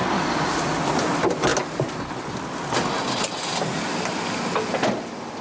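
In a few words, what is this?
car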